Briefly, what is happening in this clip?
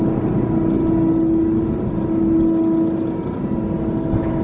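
Steady machine hum in an industrial plant, swelling and fading.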